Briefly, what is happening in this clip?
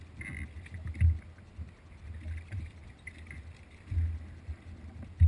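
Choppy water slapping against a pontoon boat's inflatable tubes in irregular low thumps, with splashing from a hooked sea trout thrashing at the surface.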